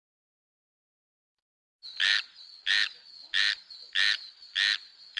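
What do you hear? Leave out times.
Tree frog calling.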